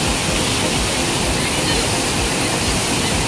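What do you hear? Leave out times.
Swollen river rushing over rocky rapids: a loud, steady wash of water noise with a low rumble beneath it.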